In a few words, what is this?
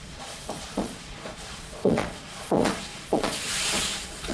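footsteps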